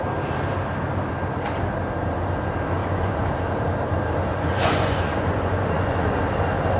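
Diesel freight locomotives approaching with a train of container cars: a steady engine drone and rumble, with a brief burst of noise about five seconds in.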